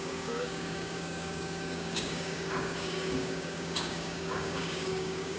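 CNC turning center humming steadily at idle with its spindle stopped. Three light clicks come about two seconds apart.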